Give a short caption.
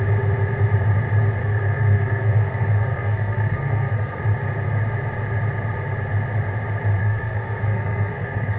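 Aircraft engines at takeoff power through the takeoff roll and climb-out.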